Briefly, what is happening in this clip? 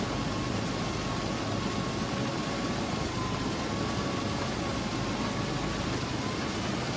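Plasser & Theurer PM 1000 URM formation rehabilitation machine at work: a steady, loud din of its machinery and conveyors moving ballast and gravel, over which runs a steady whine that dips slightly in pitch now and then.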